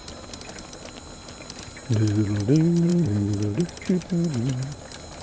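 A man's voice close to the microphone, starting a little over one and a half seconds in and lasting about three seconds, held on steady pitches in drawn-out wordless sounds rather than clear words; before and after it there is only low background noise.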